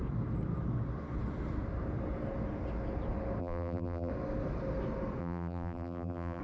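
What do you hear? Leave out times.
A steady low motor hum over outdoor background noise.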